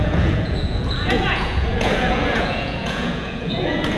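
Pickleball paddles hitting a plastic ball during a rally: three sharp pops about a second apart, echoing in a large gymnasium, over the chatter of players.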